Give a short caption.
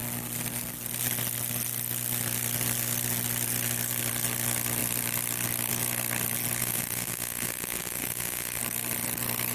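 A high-voltage Lichtenberg wood-burning rig: a steady electrical hum with a sizzling crackle as current burns through the wood.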